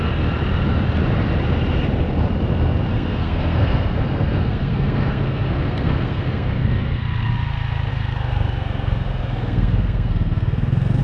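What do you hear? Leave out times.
Small motorcycle's engine running under way, its pitch rising and falling as the rider works the throttle.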